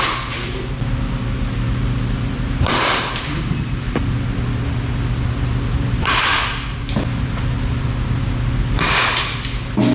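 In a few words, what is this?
softball bat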